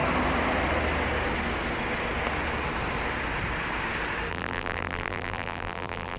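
BMW X3 2.0d's four-cylinder diesel engine idling steadily, with a low rumble that fades a little as the listener moves away from the front of the car.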